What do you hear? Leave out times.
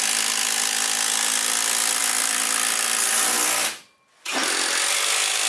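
Cordless drill driving screws through a garage-door rail bracket into the wall.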